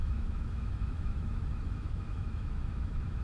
Kelton Street, Boston, MA, USA - Ringer Park Behind Lewis & Gordon Center
Recorded with Zoom H1, equalized in Audacity. An air conditioning fan drones along with birds, an airplane, and rustling trees.